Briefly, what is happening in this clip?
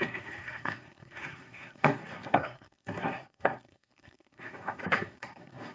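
Cardboard packaging being handled.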